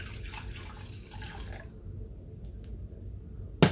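Water pouring from a glass measuring cup into a glass bowl for about two seconds. Near the end comes a single sharp knock as the glass measuring cup is set down on the glass cooktop.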